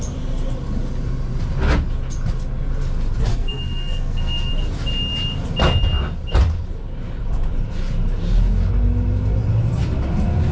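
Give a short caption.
Solaris Urbino 12 city bus heard from inside the cabin, its engine running with a few knocks and rattles.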